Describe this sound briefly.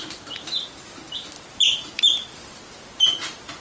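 Week-old Buff Orpington, Barred Rock and Golden Laced Wyandotte chicks peeping: short high cheeps in quick runs, some of them loud.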